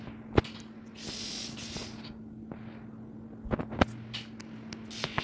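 A steady low hum, with a few sharp taps and two short bursts of hiss.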